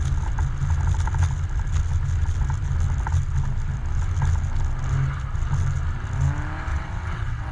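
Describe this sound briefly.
A car engine revving on ice, its pitch rising and falling several times as the car is powersliding, over a loud steady low rumble. It is heard from a camera mounted on the outside of the car.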